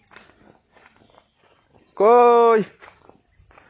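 Footsteps on dry, crumbly farm soil. About two seconds in, a loud voice gives a single held call lasting just over half a second; its pitch stays level and drops at the very end.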